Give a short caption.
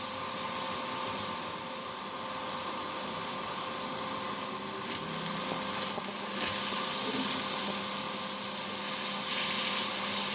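Sliced onions sizzling in a stainless steel frying pan, stirred with a spatula that scrapes and knocks against the pan, over a steady electric hum.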